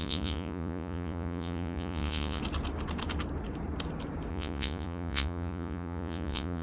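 Eurasian red squirrel cracking and gnawing pine nut shells with its teeth: irregular small clicks and crunches, with a quick run of clicks around two and a half seconds in.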